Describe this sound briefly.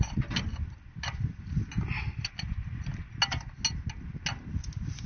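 A wrench turning a threaded adapter fitting on a truck air-compressor head: irregular sharp clicks over a low rumble.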